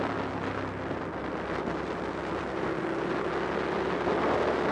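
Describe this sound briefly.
Onboard sound of a motorcycle ridden at speed: heavy wind rush over the camera mic with the engine running underneath.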